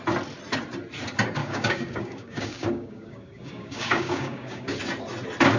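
Irregular metal knocks and clanks as the auger assembly of a Gravely snowblower is worked loose by hand and shifted against its steel housing after the bearing blocks have been unbolted.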